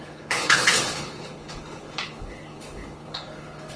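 Kitchen handling noise: a brief scraping rustle about half a second in, then a few light knocks, over a steady low hum.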